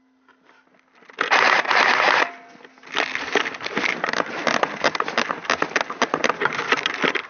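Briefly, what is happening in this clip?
Airsoft M4A1 electric rifle firing on full auto.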